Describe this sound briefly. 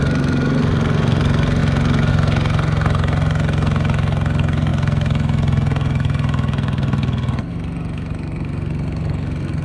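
Single-cylinder diesel engines of two-wheel walking tractors running under load as they haul rice sacks through mud.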